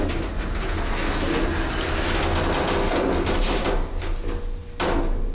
Stevenson Ranch, CA, USA - Elevator Journey into Womb-like Corridor
Olympus LS10/ Soundman OKMII - some corrective EQ with Flux Epure-II